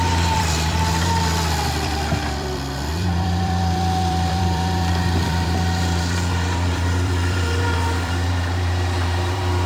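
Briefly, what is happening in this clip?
Bobcat MT100 stand-on mini track loader's diesel engine running steadily, with a few sharp knocks of debris.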